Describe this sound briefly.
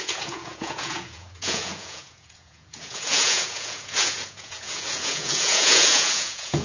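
Plastic packaging rustling and crinkling while cookware is unpacked, the plastic wrapping pulled off a pot.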